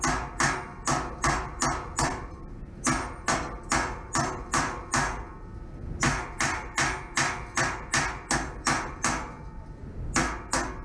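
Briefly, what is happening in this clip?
Hand-forged blacksmith's hammer striking steel, hammering a steel part into a bend.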